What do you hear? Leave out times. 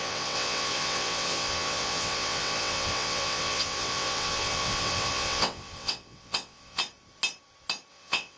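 A steady whir of the forge blower.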